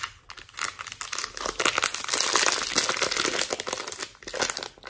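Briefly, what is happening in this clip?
Thin plastic slime packet crinkling and rustling as hands squeeze and knead the slime inside it and pull it out, with a couple of short pauses.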